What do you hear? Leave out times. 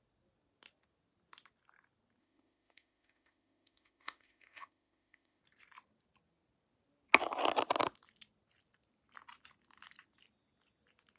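Homemade slime being kneaded and stretched by hand.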